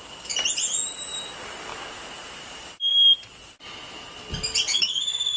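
Small pet mammals giving high-pitched whinnying calls: a few about half a second in and a quick run of them around four and a half seconds in, each call dropping in pitch and then levelling off. A single brief, louder shrill note sounds in the middle.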